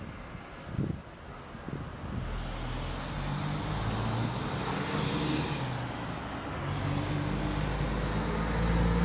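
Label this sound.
machinery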